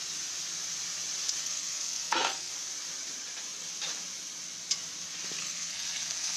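Short-grain kolam rice sizzling steadily as it fries in a hot wok in the cumin tempering. A few sharp metal clinks from utensils against the pan come through, the loudest about two seconds in.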